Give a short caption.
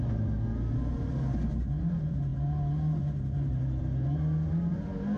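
Mitsubishi Lancer Evolution 9 rallysprint car's turbocharged 2.0-litre four-cylinder engine at race pace, heard from inside the cabin. Its revs climb, hold and fall away again and again as the car is driven hard through the gears and into corners.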